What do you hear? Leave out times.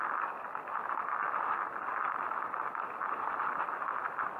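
Mountain bike ridden over a wet, muddy trail: a steady noise from the ride with frequent small clicks and rattles from the bike on the bumps.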